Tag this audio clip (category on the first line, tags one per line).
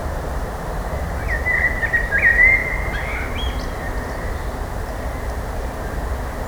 Soundscapes > Nature
alice-holt-forest
nature
field-recording
meadow
phenological-recording
raspberry-pi
soundscape
natural-soundscape